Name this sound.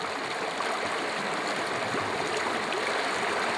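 river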